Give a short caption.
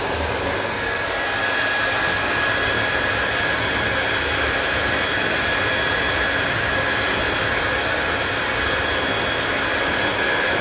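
Hand-held hair dryer running steadily, a constant rush of blown air with a faint high motor whine over it.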